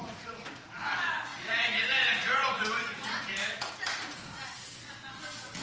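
Untranscribed voices calling out in a large room, with a few short sharp impact sounds about halfway through.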